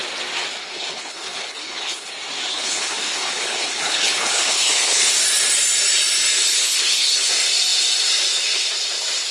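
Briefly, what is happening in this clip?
A JR Freight container train climbing a grade: an EF210 electric locomotive and a long string of container wagons rolling past on a curve, wheels squealing against the rails and clattering over the rail joints.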